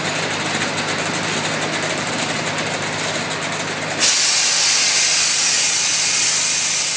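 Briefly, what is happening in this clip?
Diesel railcar engine idling.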